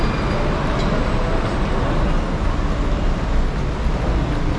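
Steady low rumble of road traffic and idling vehicles at a busy bus terminal forecourt, with general bustle.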